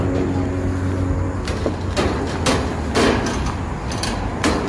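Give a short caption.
Footsteps on an elevated metal walkway.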